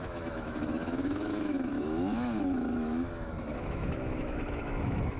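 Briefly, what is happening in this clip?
Yamaha YZ85 two-stroke dirt bike engine running while ridden, its pitch rising and falling with the throttle.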